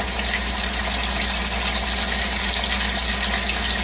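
Steaks frying in hot oil in a pan, sizzling with a steady hiss and scattered crackles.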